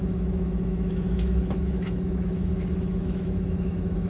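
Mitsubishi Electric Mr.Slim inverter air-conditioner running with its compressor and indoor fan motor on: a steady low hum with a constant tone. A couple of faint clicks come about one and a half seconds in.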